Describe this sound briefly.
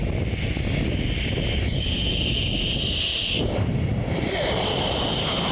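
Zipline trolley pulleys running fast along the steel cable, a steady whir, under heavy wind rushing over the microphone, swelling briefly now and then.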